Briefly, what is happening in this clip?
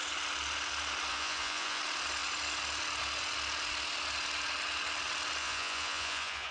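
Ryobi electric hedge trimmer running steadily as it shears the new candles off the top of a mugo pine, with a steady hum under the blade noise.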